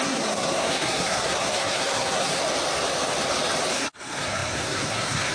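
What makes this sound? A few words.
model train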